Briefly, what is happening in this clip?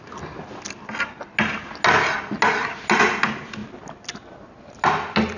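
Metal fork and spoon clinking and scraping against a ceramic plate in irregular clusters of sharp clicks, with close-up chewing between.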